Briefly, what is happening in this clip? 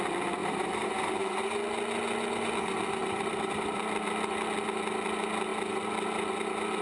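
Tricopter's electric motors and propellers whining steadily, heard from the onboard camera, with rushing air noise.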